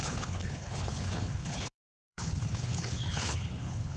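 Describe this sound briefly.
Steady outdoor background noise with a low hum and a few soft clicks and rustles.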